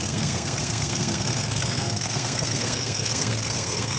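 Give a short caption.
Monster truck engines running.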